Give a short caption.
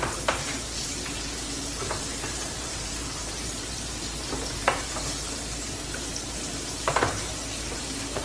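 Floured tilapia fillets sizzling in hot oil in a frying pan, a steady hiss, with scattered short knocks from the pan and utensils.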